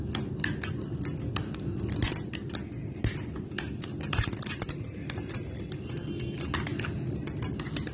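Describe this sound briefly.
A metal spoon stirring a soft butter and garlic mixture in a small glass bowl, with irregular clicks and scrapes of the spoon against the glass.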